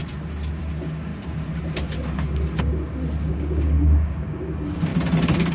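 Domestic pigeon cooing in a loft, a low rolling coo heard most plainly in the second half, with a few sharp clicks and scuffs from the birds moving on the floor litter.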